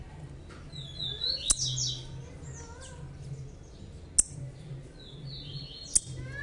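Small birds chirping with short high notes, broken by three sharp clicks, with a longer, lower pitched call starting near the end.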